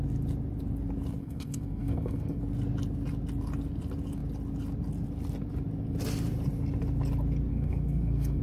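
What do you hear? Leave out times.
Close-up mouth sounds of a person biting and chewing pan pizza, with crunches of the crust.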